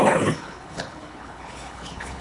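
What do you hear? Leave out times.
Small chihuahua–silky terrier mix dog growling as it plays with a plush toy.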